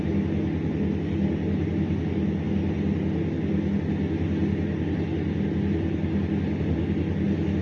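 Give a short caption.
Steady low hum with a layer of hiss over it, unchanging throughout, with no barks, footsteps or other distinct sounds standing out.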